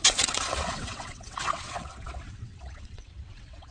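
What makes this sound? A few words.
handling noise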